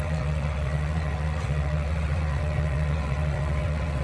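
Farm tractor engine running steadily at a constant speed while the tractor drives through floodwater.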